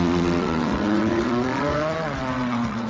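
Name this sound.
motorcycle engine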